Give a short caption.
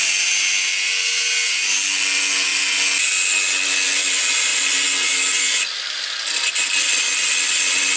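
Cordless angle grinder with a thin disc grinding the edge of a steel plate being shaped into a knife blade: a loud, steady, hissing grind over the motor's whine.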